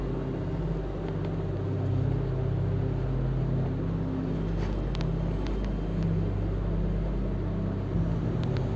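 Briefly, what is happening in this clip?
A steady low mechanical rumble and hum.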